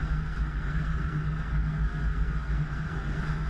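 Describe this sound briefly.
Car driving at speed on an open road: steady rumble of wind and tyre noise with a low engine drone.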